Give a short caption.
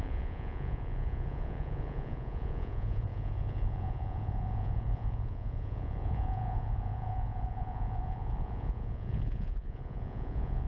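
Naturally aspirated 1986 Porsche 944's 2.5-litre four-cylinder engine running hard at track speed, heard from inside the cabin over road and wind noise. The engine note holds steady for stretches and changes pitch with throttle and gears.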